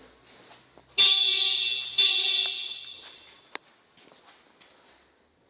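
A loud horn-like tone sounds twice, about a second apart, and fades out over the following second or so. A single sharp click follows.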